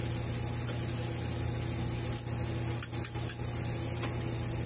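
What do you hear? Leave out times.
Wok stir-frying over a gas burner: a steady burner rush and hum with fried noodles sizzling. A metal spatula scrapes the wok.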